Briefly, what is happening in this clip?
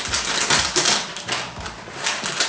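Plastic and foil blind-bag packets and toy packaging rustling and crinkling as a hand digs through a bin of them, a dense run of crackles.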